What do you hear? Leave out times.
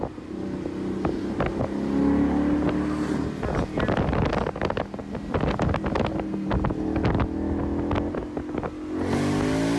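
2017 Mustang GT's 5.0-litre Coyote V8 running through a Roush axle-back exhaust with an H-pipe resonator delete as the car drives along.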